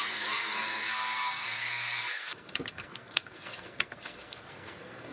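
Angle grinder with an abrasive disc running steadily as it grinds into a wooden block. It cuts off suddenly about two and a half seconds in, and scattered light clicks and knocks follow.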